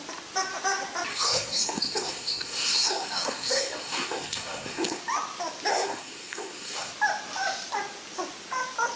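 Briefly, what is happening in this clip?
Nine-day-old Czechoslovakian wolfdog puppies whimpering and squeaking in many short, quick calls.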